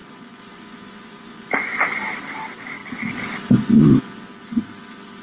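Steady low electrical hum inside a police patrol car. About one and a half seconds in, a two-second burst of radio static starts and stops sharply, then a few muffled thumps come about three and a half seconds in, the loudest sounds here.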